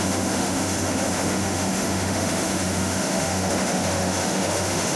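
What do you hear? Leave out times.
Kubota DC60 combine harvester's diesel engine running steadily while it cuts rice, its low engine hum overlaid by the even rattle and whir of the cutting header and threshing machinery.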